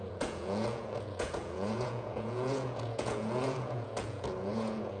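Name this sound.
car exhaust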